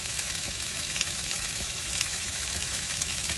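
Food frying in a pan on a camping stove: a steady sizzle broken by small crackles.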